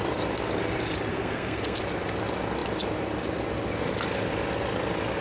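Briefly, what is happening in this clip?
A steady low rumbling hum, with scattered light crisp ticks of a knife blade cutting and peeling papery shallot skin.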